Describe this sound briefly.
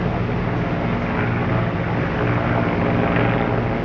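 Approaching helicopter.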